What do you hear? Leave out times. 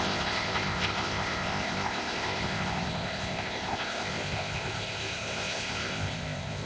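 Kubota rice combine harvester's diesel engine running steadily as the machine cuts and threshes rice. It makes a low, even hum that swells slightly now and then.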